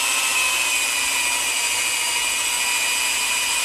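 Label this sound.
power drill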